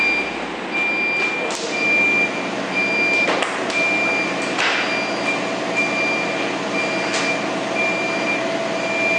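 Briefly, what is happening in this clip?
ATC CNC router on its test run.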